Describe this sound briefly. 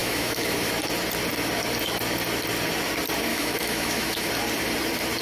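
Baby monkeys lapping and slurping papaya smoothie: scattered small wet smacks and clicks.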